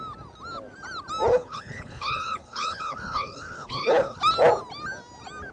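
Kangal puppies whining and crying, a steady chorus of short, high, rising-and-falling cries several times a second, with three louder, sharper yelps about one and a half seconds in and twice around four seconds in.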